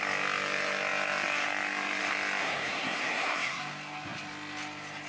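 Small electric grass chopper (chaff cutter) running steadily while chopping a bundle of fresh grass stalks fed into it; the chopping noise drops away about three seconds in, leaving the motor's hum.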